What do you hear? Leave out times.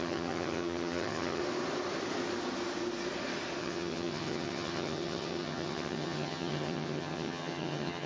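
High-speed electric train running along a station platform.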